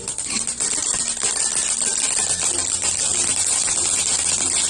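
Mustard seeds spluttering in hot sesame oil in a metal kadai: a dense, rapid crackle of small pops over a sizzle. The popping is the tempering stage, the sign that the oil is hot enough and the seeds are bursting.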